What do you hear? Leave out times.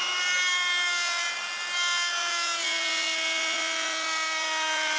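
A few light knocks.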